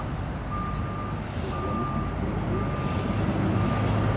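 Truck's reversing alarm beeping steadily, about one half-second beep each second, over the low rumble of a truck engine that grows louder near the end.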